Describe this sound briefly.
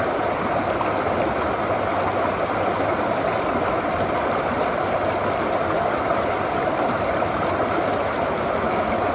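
Brook babbling steadily: a constant, even rush of running water.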